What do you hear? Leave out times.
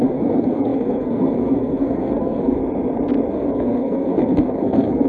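Steady wind and rolling road noise on the microphone of a camera carried on a moving bicycle.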